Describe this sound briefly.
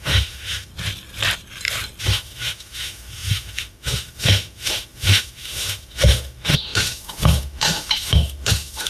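Metal chopsticks stirring flour-coated shredded potato in a glass bowl, with a quick run of clinks and scrapes against the glass.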